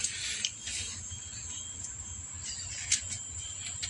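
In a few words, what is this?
paper rustle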